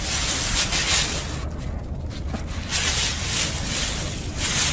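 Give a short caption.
Wind buffeting the microphone outdoors: a steady low rumble and hiss that swells in gusts a few times.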